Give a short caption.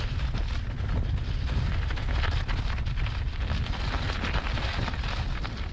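Wind noise on the microphone of a moving bicycle, with bicycle tyres crackling and crunching over packed snow and ice.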